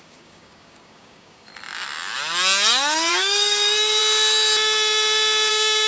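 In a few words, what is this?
rotary tool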